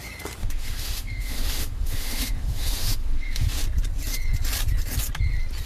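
Rhythmic scraping and rubbing strokes, about two a second, of a hand tool worked over the plastered face of a pillar, with a heavy low rumble underneath. The strokes start suddenly about half a second in.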